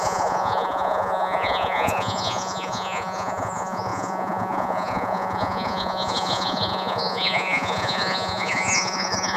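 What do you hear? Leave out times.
Songbirds chirping and singing on and off throughout, over a steady outdoor background noise.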